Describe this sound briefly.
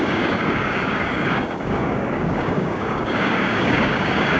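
Wind rushing over an action camera's microphone in paragliding flight.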